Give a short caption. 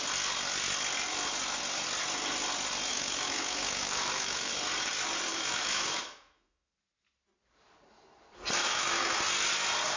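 Magnum pneumatic planishing hammer running steadily, its air-driven die rapidly hammering a steel repair panel to stretch out the low spots.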